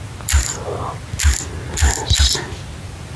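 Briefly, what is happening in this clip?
Typing on a smartphone's on-screen keyboard.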